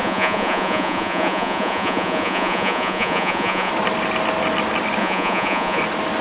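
Small motor of a rotating display turntable running steadily with a thin steady hum, with faint irregular ticking from its gearing.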